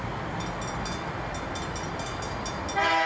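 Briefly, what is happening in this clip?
Diesel locomotive horn sounding three long blasts as the train approaches a grade crossing.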